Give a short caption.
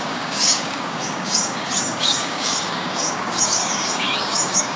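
Birds chirping over a steady outdoor hiss, with short high calls repeated throughout.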